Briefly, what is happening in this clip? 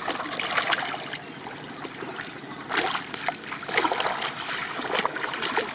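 Shallow muddy water sloshing and splashing as hands grope through the mud and legs wade in a flooded rice field. The splashes come unevenly.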